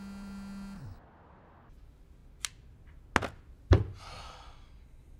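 Mobile phone vibrating on a hard car console: one steady buzz of about a second and a half whose pitch drops as the motor stops. About a second later come a sharp click, two louder knocks, and a short breathy rush.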